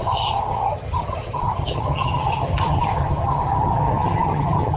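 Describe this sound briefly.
Birds calling around a bushveld waterhole.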